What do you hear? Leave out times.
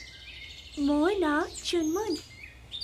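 Background birdsong of small birds chirping.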